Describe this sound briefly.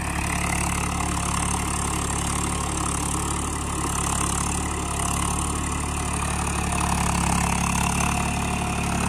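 Eicher 380 tractor's three-cylinder diesel engine running steadily under load while it pulls a rotavator through a flooded paddy field.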